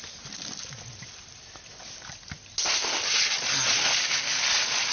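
Outdoor field ambience: a steady, high, fast-pulsing insect chirr. About two and a half seconds in it cuts abruptly to a louder, even high hiss.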